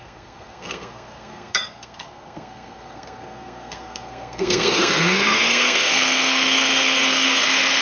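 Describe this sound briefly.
A few light clicks and knocks.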